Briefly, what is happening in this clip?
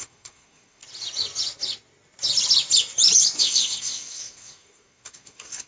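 A hand rubbing and smearing wet paint across a painting board: short scratchy strokes and scuffs.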